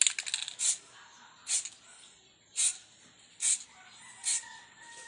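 A quick run of clicks and short hisses, then single short hissing bursts about once a second. Faint steady whistle-like tones join in near the end.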